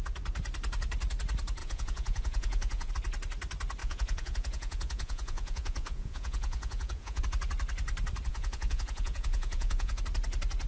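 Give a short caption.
Felting needle jabbed rapidly and over and over through loose wool into a foam mat, played sped up, making a fast, dense run of taps with a dull thud from the work surface beneath.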